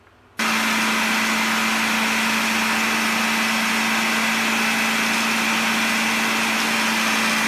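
Food processor switched on about half a second in, its motor running at a steady high whine as it grinds biscuits into fine crumbs.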